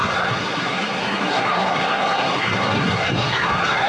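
Herd of horses galloping: a dull drumming of hooves under a steady rushing noise, with a few faint high sliding calls.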